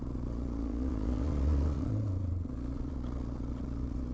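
Honda Dominator 650's single-cylinder engine running while riding. The engine note rises about a second in, drops back near the middle, then holds steady.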